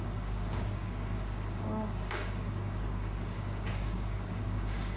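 Kitchenware clattering at the stove: four short sharp knocks spread a second or so apart, over a steady low mechanical hum.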